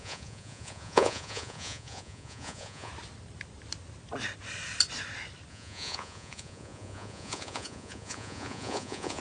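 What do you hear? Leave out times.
Handling of a cigarette pack and clothing.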